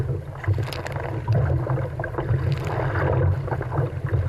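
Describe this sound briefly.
Water rushing and slapping against a kayak's hull as it is paddled downwind through choppy sea, in irregular surges and splashes over a steady low rumble.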